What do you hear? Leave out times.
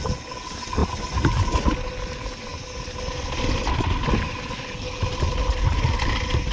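Mountain bike descending a dirt trail at speed: wind rush on the helmet camera and knobby tyre noise rise and fall with speed, broken by short knocks and rattles as the bike goes over bumps, over a faint steady hum.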